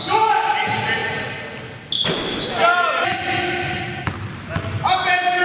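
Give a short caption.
Basketball game sounds in a gymnasium: the ball bouncing on the hardwood court amid players' indistinct shouts and calls, echoing through the large hall.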